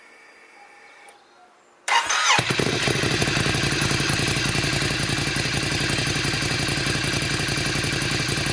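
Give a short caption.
Ducati Scrambler's L-twin engine breathing through a Termignoni full-system exhaust with the dB killer removed.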